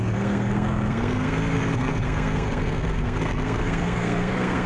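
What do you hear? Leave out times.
Superstock race car's V8 engine at racing speed, heard from inside the cockpit.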